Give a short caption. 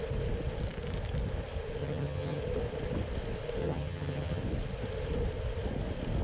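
Wind buffeting the microphone while cycling through city traffic.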